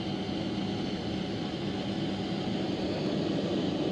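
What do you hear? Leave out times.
Boeing 777 jet engines at takeoff power heard from inside the cabin through the takeoff roll, lift-off and climb.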